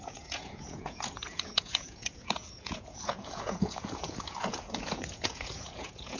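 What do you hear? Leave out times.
Goats browsing in dry thorn scrub: a faint, irregular crackling and snapping of dry twigs and leaves, with chewing.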